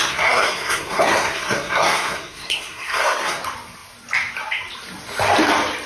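Bathwater sloshing and splashing in uneven swells as dogs shift about in a shallow bath, with a short knock about four seconds in.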